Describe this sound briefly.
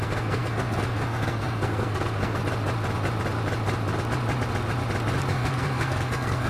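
A 2022 Polaris Matryx RMK Pro snowmobile's two-stroke engine idling steadily on a cold start.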